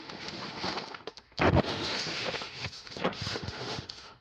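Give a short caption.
Handling noise on a phone's microphone: fingers rub and scrape over it and the phone is bumped about while it is held and moved.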